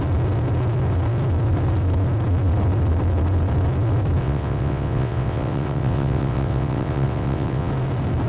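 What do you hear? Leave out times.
Harsh noise played live through a chain of effects pedals and a small mixer: a loud, dense wall of distorted noise over a steady low drone.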